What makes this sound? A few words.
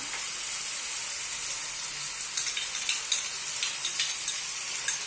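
frying pan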